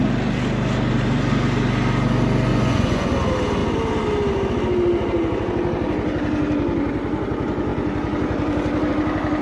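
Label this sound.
lawn tractor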